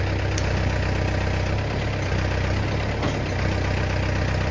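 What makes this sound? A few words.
backhoe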